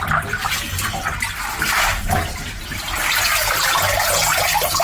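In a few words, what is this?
sink water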